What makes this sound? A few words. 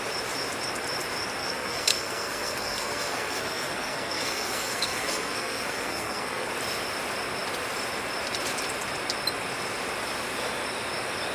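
insect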